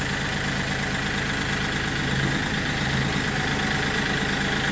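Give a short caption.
Kioti CK3510 compact tractor's three-cylinder diesel engine running steadily as the tractor is driven slowly, with a few brief swells in engine sound.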